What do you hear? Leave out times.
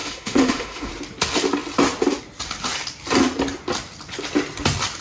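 Wrapped candy being dropped into a hollow plastic jack-o'-lantern pail: irregular wrapper crinkles and light clatters as the pieces land.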